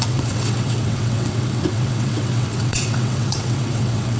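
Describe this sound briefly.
Four sharp metallic clicks from a surgical needle holder being worked while suture knots are tied.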